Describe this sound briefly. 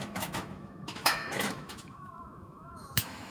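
Zippers being pulled in short runs, among the rustling and clacking of camping gear being handled.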